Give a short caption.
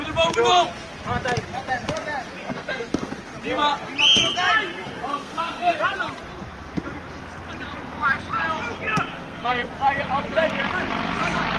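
Voices of players and spectators calling out and talking around a football pitch, with the occasional knock of the ball being kicked.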